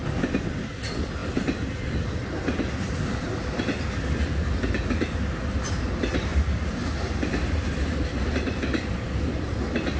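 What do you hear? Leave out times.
Intermodal freight train rolling past, its trailer- and container-carrying flat and well cars giving a steady rumble and clickety-clack of wheels over the rail joints. A few brief, sharp, high-pitched squeaks cut through.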